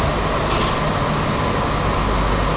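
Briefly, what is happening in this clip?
Commuter train running on the Chitose Line, heard from inside the passenger car: a steady rumble of wheels and running gear.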